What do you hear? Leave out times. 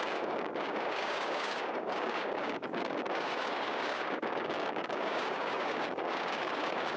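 Wind buffeting the camera microphone, a loud rushing noise that swells and dips in gusts.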